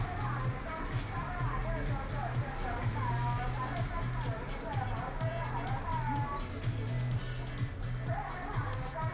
鹽埕區南端里, Kaohsiung City - in Convenience Store
in Convenience Store
Kaohsiung City, Taiwan, 13 May 2014, 20:14